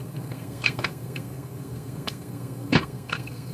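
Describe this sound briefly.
Plastic pegs of a Loopdeloom weaving loom being pressed into the holes of its plastic base: scattered clicks and knocks, a stiff fit.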